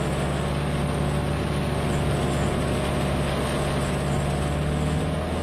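A vehicle engine running steadily at idle, with a low even hum; its lowest tone drops out about five and a half seconds in.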